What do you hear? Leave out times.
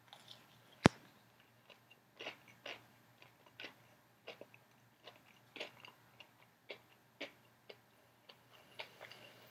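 Someone biting and chewing a crispy cornmeal-breaded chicken tender close to the microphone.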